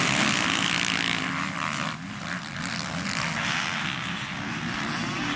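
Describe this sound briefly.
A pack of motocross bikes racing, their engines revving up and down as they accelerate.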